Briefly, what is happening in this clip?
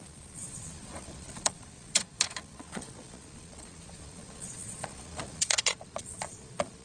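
Irregular metallic clicks and clinks as a nut is worked off a 6-volt deep-cycle battery's terminal stud and the cable ring terminals are lifted off, disconnecting the battery.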